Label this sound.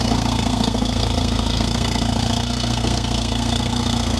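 rotary engine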